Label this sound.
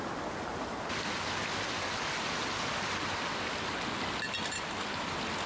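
stream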